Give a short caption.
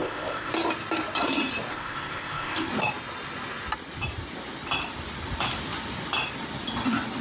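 Metal cookware and utensils clinking and clattering as they are handled: sharp, irregular knocks and clinks with a short ring, over a steady hiss.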